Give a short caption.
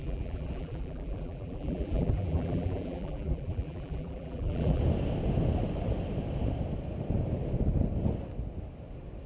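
Airflow buffeting the microphone of a camera on a paraglider in flight.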